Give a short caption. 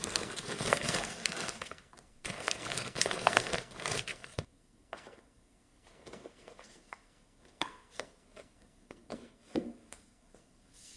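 Crumpled brown packing paper crinkling and rustling as a parcel is unpacked by hand, in clusters.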